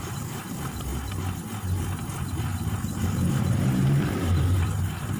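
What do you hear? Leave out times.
Fine 400-grit sandpaper rubbing against the inside of a scooter's steel clutch bell, smoothing scoring off the drum's friction surface.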